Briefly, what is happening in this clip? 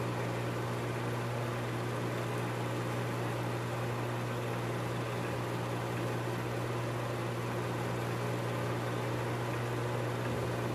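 Film projector running: a steady, unchanging motor and fan hum with hiss.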